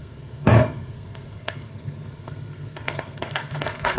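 Nonstick frying pan handled on the cooktop: a sharp knock about a second in, then quiet, then a run of light clicks and a second knock near the end.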